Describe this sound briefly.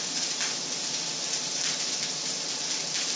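Food frying in hot oil in a pan on the stove.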